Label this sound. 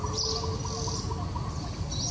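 bird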